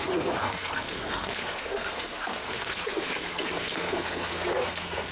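Catch dogs holding a caught wild hog in shallow creek water: short whines and grunts from the animals, with splashing.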